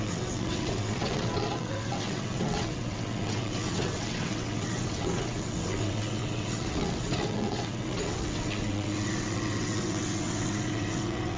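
Mini excavator's diesel engine running steadily at working speed, with a hydraulic brush cutter attachment crushing and splintering brush and wood in irregular cracks and knocks.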